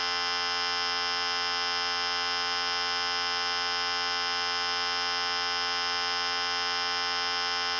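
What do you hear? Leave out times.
Electric hair clippers running continuously: a steady, even buzz that does not change.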